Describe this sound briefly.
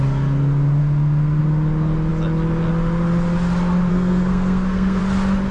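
Renault Sandero RS's 2.0-litre four-cylinder engine pulling hard, heard from inside the cabin.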